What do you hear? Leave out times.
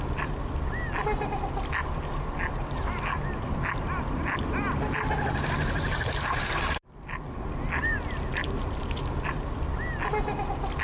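Waterfowl calling: a run of short calls and quick chattering over steady background noise.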